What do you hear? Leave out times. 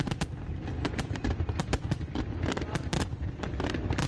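Fireworks display: many sharp bangs and cracks from bursting aerial shells, coming close together and irregularly, over a continuous low rumble.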